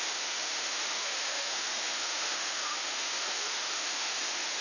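Waterfall: many thin streams of water falling over a rock face and splashing down rocky steps, a steady, loud rush with much hiss and little low end.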